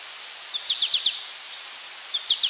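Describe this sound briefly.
Insects calling.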